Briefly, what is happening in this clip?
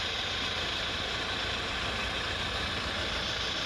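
Hyundai Porter II's four-cylinder CRDi diesel engine idling steadily, with a hiss over it.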